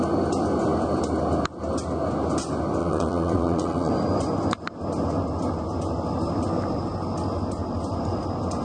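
Canadian Pacific EMD GP38 diesel switcher rolling slowly past with an SD40-2 coupled behind, its engine giving a steady rumble. Faint sharp ticks come several times a second, and the sound drops out briefly twice, about one and a half and four and a half seconds in.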